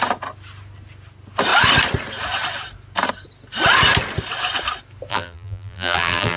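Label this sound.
lawn mower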